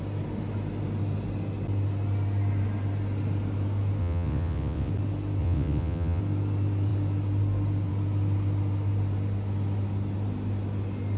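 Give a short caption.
Steady low machinery hum: a constant droning tone with fainter overtones above it, over an even background hiss.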